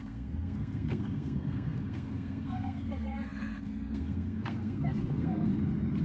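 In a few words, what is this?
wind noise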